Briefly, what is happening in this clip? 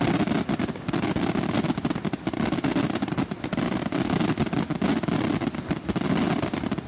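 Aerial fireworks shells and crackling stars bursting in a loud, continuous barrage, the booms and cracks running together with no pause.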